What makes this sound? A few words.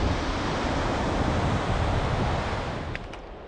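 rushing water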